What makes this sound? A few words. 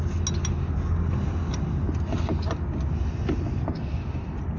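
motor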